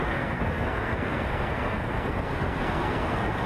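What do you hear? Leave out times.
Single-engine skydiving plane's engine and propeller running steadily as the aircraft rolls on a grass strip, heard close up from the wing with wind rushing over the microphone.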